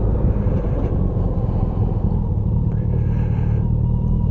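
Motorcycle engine running steadily under way, a low hum with wind and road noise, heard from a camera mounted on the bike.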